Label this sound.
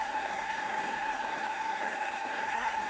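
drill press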